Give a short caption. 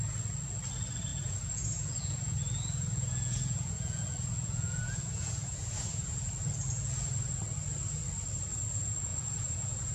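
Insects buzzing in one steady high-pitched tone, over a constant low rumble, with scattered faint short chirps.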